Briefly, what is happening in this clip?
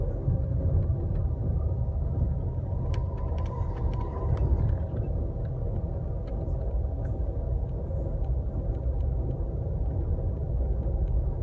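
Steady low rumble of a moving vehicle heard from inside its cabin, with a few faint clicks and brief higher tones now and then.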